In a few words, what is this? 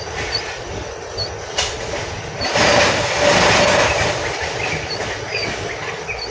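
bird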